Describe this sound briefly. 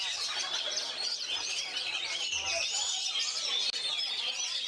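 Oriental magpie-robins (kacer) singing without a break: a dense, continuous run of fast, varied whistles and chirps.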